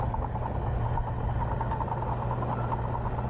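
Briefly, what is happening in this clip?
Heavy diesel engine of road-building machinery running steadily under work.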